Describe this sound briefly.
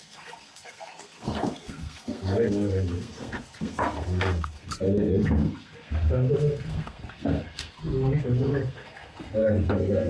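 Low, indistinct speech in short bursts, with intermittent sharp knocks and rattles of a wire bird cage being handled.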